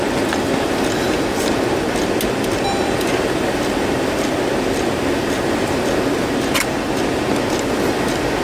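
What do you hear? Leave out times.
Steady rumble of road and wind noise inside a moving vehicle, with a few sharp ticks.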